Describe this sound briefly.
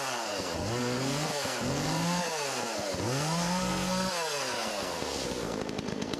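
Echo CS-370 two-stroke chainsaw revved up and down several times.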